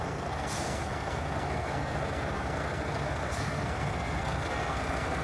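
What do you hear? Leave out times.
Mack Superliner semi truck's diesel engine running on the road.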